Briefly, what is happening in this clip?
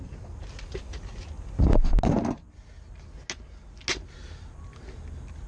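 Plastic parts-organizer box of small hardware being pulled out and handled: a few knocks.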